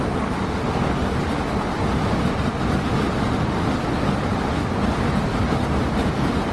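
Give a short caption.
Inside a Class 317 electric multiple unit running at speed: steady running noise of the train on the rails.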